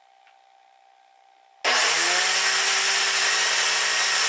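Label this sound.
table saw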